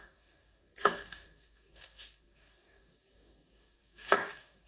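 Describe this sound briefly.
Chef's knife slicing a bell pepper and knocking on a cutting mat over a wooden board.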